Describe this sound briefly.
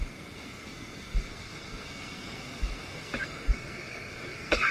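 Steady rush of waterfall water.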